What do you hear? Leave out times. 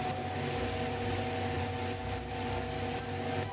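Front-loading washing machine running a fast spin, the drum and motor giving a steady hum and whine.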